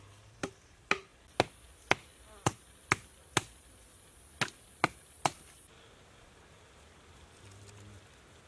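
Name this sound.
wood striking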